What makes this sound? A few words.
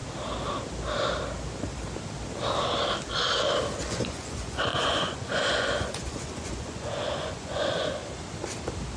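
breathing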